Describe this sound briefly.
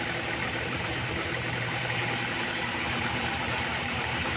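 A sawmill band saw running steadily as it saws trembesi (rain tree) timber on the carriage, giving a constant hum under a dense, hissing machine noise.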